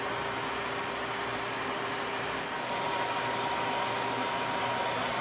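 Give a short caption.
Vertical milling machine running steadily as it mills material out of the inside of a rifle buttstock, a constant machine noise with a held hum.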